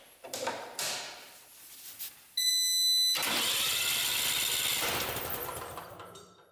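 The 400cc two-stroke engine of a mini tank being turned over to check ignition spark after its points were cleaned. A few short noises and a brief high whine come first. Then the engine spins over rapidly and steadily for about three seconds and stops, and it starts turning again right at the end.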